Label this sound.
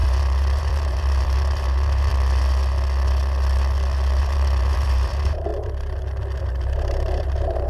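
jet ski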